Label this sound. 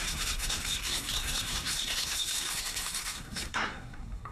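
cocktail shaker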